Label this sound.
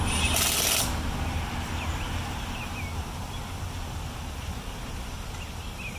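rasping noise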